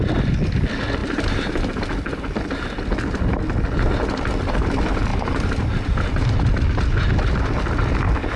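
Mountain bike rolling fast down a rocky, loose-gravel singletrack. The tyres crunch over stones and the bike rattles with many small clicks, under steady wind buffeting the camera microphone.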